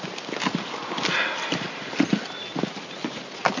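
Footsteps of several people walking on a dirt path: a run of irregular hard steps.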